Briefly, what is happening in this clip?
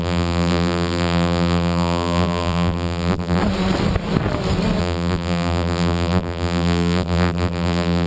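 Phantom quadcopter's motors and propellers whirring, recorded from the GoPro on board, their pitch rising and falling as the drone manoeuvres, with wind noise over the microphone.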